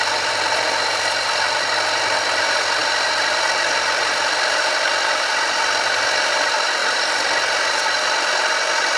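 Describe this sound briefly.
Home-built metal lathe with a 1 hp single-phase motor running steadily while a turning tool takes a facing cut across a large metal back-plate disc. The sound is an even machine whine with several steady tones over a constant hum, unchanging throughout.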